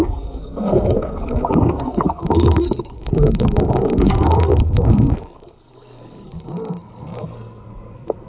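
Muffled underwater rumbling and gurgling picked up by a camera submerged in a creek, with a run of sharp clicks in the middle as the bottom is disturbed. About five and a half seconds in it cuts off suddenly to a much quieter low hum.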